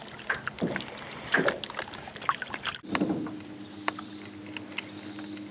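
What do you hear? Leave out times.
Small fishing boat on the water, with light knocks and clicks from the rod, reel and hull and water moving against the boat.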